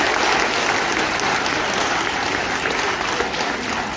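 Audience applauding at the end of a dance performance, the clapping gradually dying down toward the end.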